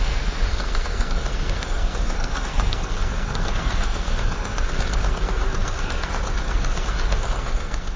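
HO-gauge KATO EF65 1000 model electric locomotive and its coaches running along the track: a steady rumble with a rapid, even patter of fine clicks from the wheels on the rails.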